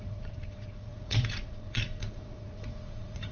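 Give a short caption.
Screwdriver and needle-nose pliers clicking and tapping against a steel radio chassis while a rubber grommet is worked into a tuning-capacitor mount. There are four sharp clicks among fainter ticks, over a steady low hum.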